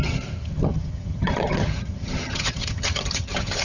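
Foil wrapper of a Panini Mosaic basketball card pack crinkling in gloved hands as it is picked up off the stack and handled: faint scattered crackles and rustles, growing denser near the end.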